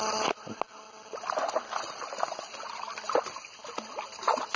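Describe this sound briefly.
Hooked pejerrey splashing and thrashing at the water surface as it is reeled to the boat, an irregular wet patter.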